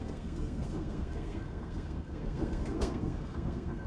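Ueda Kotsu round-window electric railcar Moha 5253 running between stations: a steady low rumble of the car on the track, with a thin steady tone over it and one sharp click about two-thirds of the way in.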